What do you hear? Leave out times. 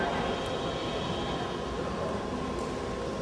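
Steady rumbling background noise of a large gymnasium hall.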